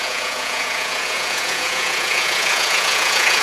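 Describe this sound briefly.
Kubota MZ755 tractor's diesel engine running steadily.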